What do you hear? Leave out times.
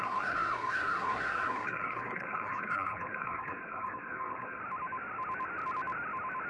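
MFSK digital-mode data signal received on shortwave through an Icom IC-R8600, over steady band hiss. Fast warbling data tones alternate with a steady single tone.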